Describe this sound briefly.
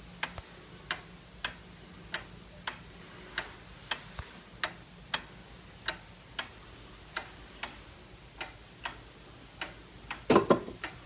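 Seth Thomas long-drop regulator pendulum clock ticking faintly and evenly, its time-only movement beating a steady tick-tock.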